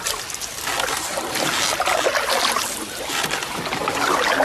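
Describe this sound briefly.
Canoe paddle strokes in the water.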